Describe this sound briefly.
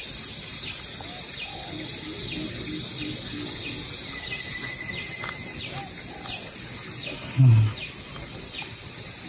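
Steady high-pitched insect chorus, with short runs of low pulsing calls and a few brief chirps.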